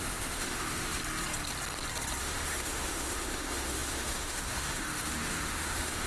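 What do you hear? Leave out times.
Small horizontal single-cylinder four-stroke engine of a Honda CT70-clone mini bike running under way.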